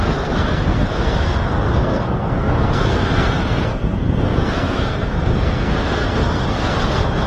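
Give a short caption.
Loud, gusty rush of airflow buffeting the camera's microphone as a paraglider climbs on a winch tow line.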